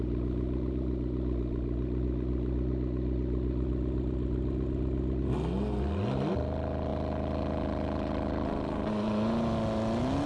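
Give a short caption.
Car engine idling with a steady, even note.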